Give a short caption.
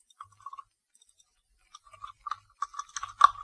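Typing on a computer keyboard.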